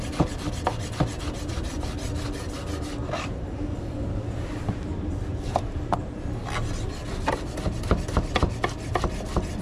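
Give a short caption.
Kitchen food preparation: rapid, irregular scraping and rubbing strokes of a utensil, over a steady low hum.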